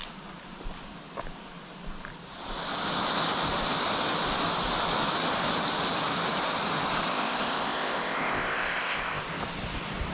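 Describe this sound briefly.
Footsteps on concrete.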